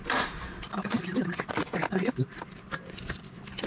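Irregular small clicks and knocks of cable plugs being pushed into the connectors of a Bambu Lab P1P printer's toolhead, the hotend's thermistor and fan leads being connected. The sharpest click comes about a third of a second in.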